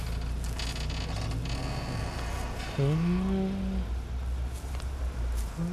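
Engine and cab noise of a manual-transmission small truck pulling away from a stop: a steady low rumble, with the engine note climbing as it accelerates over the first couple of seconds.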